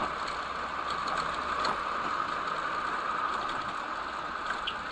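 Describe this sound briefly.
Motorcycle riding slowly along the gravel ballast of a railway track.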